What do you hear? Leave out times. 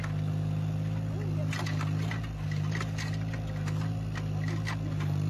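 Yanmar mini excavator's small diesel engine running steadily while digging, with scattered sharp clanks and knocks from the bucket and arm working through soil.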